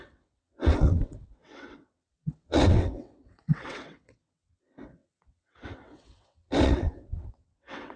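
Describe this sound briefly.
A man breathing heavily.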